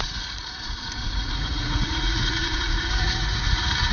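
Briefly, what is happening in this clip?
Zipline trolley pulleys whirring along the steel cable with a rush of air, growing steadily louder as the rider picks up speed.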